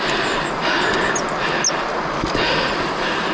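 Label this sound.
breathing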